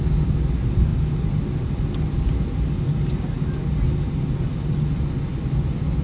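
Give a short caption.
Airbus A320 taxiing, heard inside the cabin: a steady low rumble from the engines at taxi power with a faint steady hum above it.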